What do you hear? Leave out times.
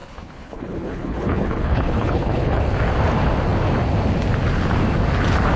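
Wind buffeting the microphone, with tyre and frame noise from a 2020 Kona Process X mountain bike riding down a dirt trail.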